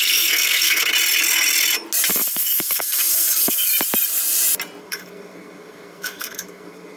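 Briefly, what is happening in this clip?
Stainless steel square tubing handled on a steel welding table.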